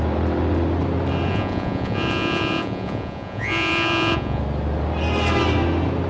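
A jeepney's engine running with a steady low rumble while its horn honks several times; the two longest blasts come in the middle, about a second and a half apart.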